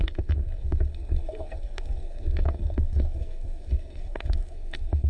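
Underwater sound through an action camera's housing just below the surface: a steady low rumble of moving water, broken by many irregular sharp clicks and crackles.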